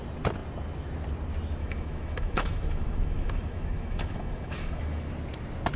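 A football smacking into players' hands as it is caught, a few sharp slaps about every second and a half, the loudest a little before the middle, over a low steady rumble.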